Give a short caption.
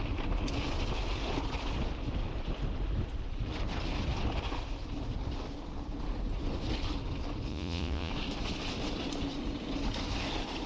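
Mountain bike riding fast over a wet trail: continuous tyre rumble and rattling of the bike over rough ground, with wind buffeting the action-camera microphone.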